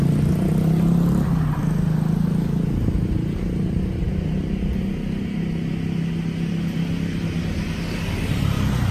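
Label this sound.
vehicle engine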